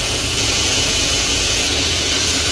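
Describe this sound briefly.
Electric bench grinder motor running steadily: a low hum under a constant high hiss, with a few faint ticks.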